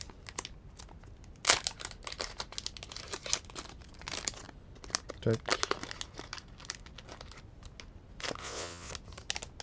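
A Pokémon trading-card booster pack's shiny foil wrapper being torn open and peeled by hand, crinkling in several separate bursts of rustle.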